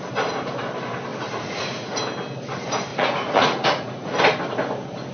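Metalwork on a steel welding table: a run of short, irregular clanks and crackles, loudest a little past the middle.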